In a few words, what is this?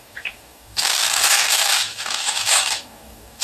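phyllo crust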